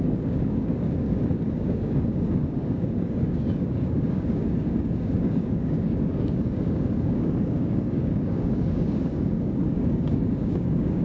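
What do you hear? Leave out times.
Cabin noise of an Airbus A320 on its take-off roll, heard from a seat over the wing: the engines at take-off power and the wheels rumbling on the runway make one steady, deep noise.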